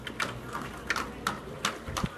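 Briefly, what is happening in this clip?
Children's inline skates and a small bicycle rolling over a paved path.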